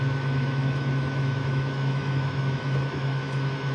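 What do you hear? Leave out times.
Creality Ender 3 V2 3D printer running mid-print: a steady hum and whir from its fans and stepper motors, with a constant high tone over it.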